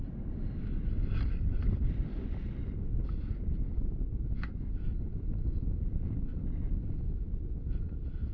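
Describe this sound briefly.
Airflow buffeting a camera microphone held out on a selfie stick during a tandem paraglider flight: a steady, loud, low rumble of wind noise.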